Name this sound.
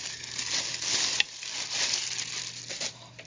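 plastic bag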